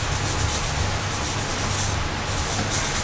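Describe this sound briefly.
Permanent marker's felt tip rubbing along the bevel of a steel knife blade in many short, faint strokes, inking the edge so the sharpening angle can be checked.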